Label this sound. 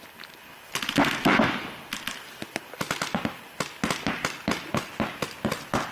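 paintball marker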